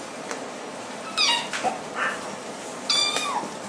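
Sphynx cat meowing twice in high calls, about a second in and again near the end, the second one falling in pitch as it ends. A short, fainter call comes between them.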